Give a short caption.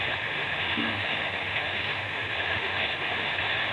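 Steady rain falling, heard through an old film soundtrack that makes it thin-sounding, with its sound crowded into a narrow middle band.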